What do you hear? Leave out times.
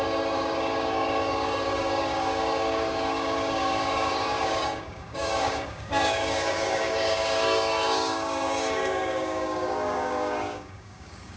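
Diesel locomotive's multi-note air horn blowing for a grade crossing: a long blast, a short one.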